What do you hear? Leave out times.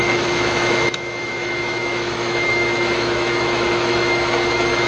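Shop vacuum running steadily, its hose drawing chips off a metal lathe, with a steady whine over the rush of air.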